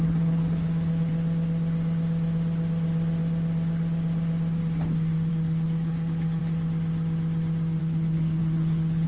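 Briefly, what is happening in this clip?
Engine of the heavy lifting machine, likely a backhoe, running steadily as it holds and moves a suspended air-conditioning unit. A constant low drone carries higher tones that shift up and down a few times.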